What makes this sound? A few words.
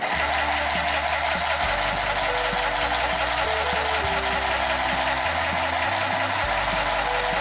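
sewing machine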